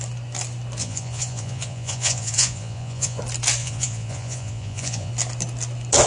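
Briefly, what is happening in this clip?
Stickerless plastic 3x3 speed cube turned quickly by hand: irregular clicks and clacks as its layers snap round.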